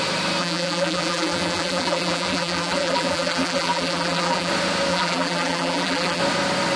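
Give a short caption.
Frigidaire spin dryer starting up.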